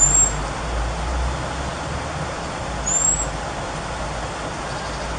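Eurasian blackbird giving a high, sharp whistle: three short notes about three seconds apart, each a quick upward slur. This is an odd, atypical whistle for a blackbird, easily mistaken for another bird.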